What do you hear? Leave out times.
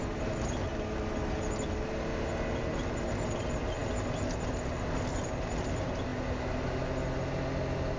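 Vehicle engine running while driving, its pitch drifting up and down with engine speed over a steady low rumble, with occasional light clicks and knocks.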